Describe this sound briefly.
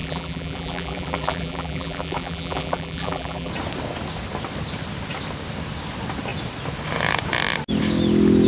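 Outdoor insect chorus.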